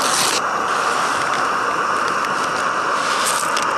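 Steady hiss of a canister backpacking stove burner. Over it, in the first half-second, the crackle of an oatmeal pouch being torn open.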